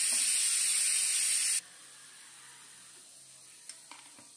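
A loud, steady hiss that cuts off abruptly about two seconds in, followed by a quiet stretch with a few light clicks, like steel utensils touching a steel plate.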